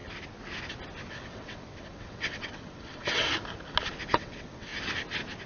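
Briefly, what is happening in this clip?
Hands scraping and scooping loose sand in short, faint scratchy strokes, with a few sharp clicks scattered through.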